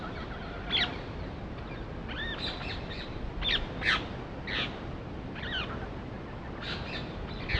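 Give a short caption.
Birds chirping.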